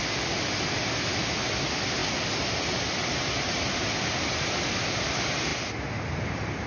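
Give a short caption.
Steady rushing of waterfall and flowing stream water.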